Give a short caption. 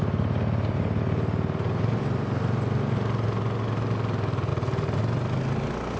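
Engine of a homemade three-wheeled go-kart with a four-speed truck transmission, running as the kart drives.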